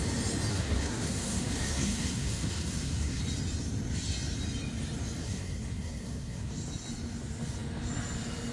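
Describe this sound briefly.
Double-stack intermodal freight train rolling past: a steady, loud rumble of well cars' wheels on the rail.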